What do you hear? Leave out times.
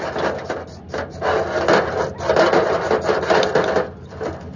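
Rapid rasping scrubbing strokes on truck gearbox parts being cleaned.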